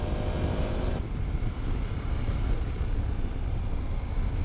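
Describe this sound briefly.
Wind rushing over the microphone on a moving KTM 1290 Super Adventure S motorcycle, with the bike's V-twin engine running underneath.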